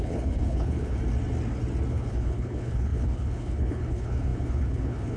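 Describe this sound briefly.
Oil furnace's Beckett oil burner running steadily, a low hum with the even rush of the burner fan and flame, staying lit without faulting out.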